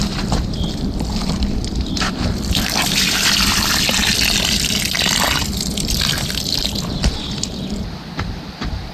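Water pouring and trickling out of a fir-bark bucket onto the ground, swelling about three seconds in and dying away after about six seconds. A sharp knock comes near the end.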